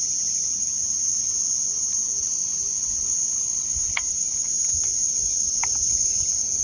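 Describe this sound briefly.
Steady high-pitched drone of an insect chorus in dry scrub.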